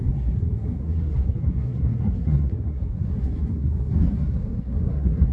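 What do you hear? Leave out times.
Passenger carriage of the Argo Wilis express train running at about 50 km/h, heard from inside the cabin: a steady low rumble of wheels on the rails.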